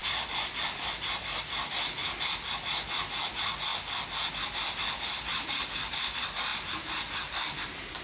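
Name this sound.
fountain pen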